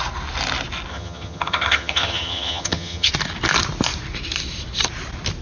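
A sheet of sketch paper being handled: soft rustling at first, then a run of sharp crackles and clicks, the loudest about three and a half seconds in.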